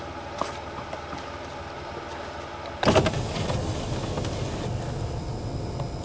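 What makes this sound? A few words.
car engine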